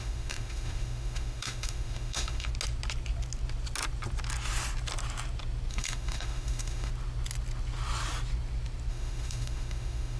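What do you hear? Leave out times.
Double-sided adhesive tape crackling and popping as a metal pry tool separates a laptop's plastic screen bezel from the display, in scattered sharp clicks with a few short scraping swishes.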